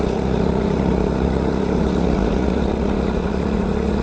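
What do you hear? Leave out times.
Single-cylinder four-stroke CG250 engine of an RPS Condor small motorcycle running under way, its pitch shifting in steps several times with throttle and gear changes.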